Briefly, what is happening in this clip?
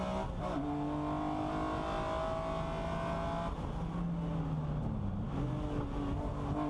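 BMW E36 M3 racing straight-six heard from inside the cabin at full racing pace, its pitch climbing steadily in each gear.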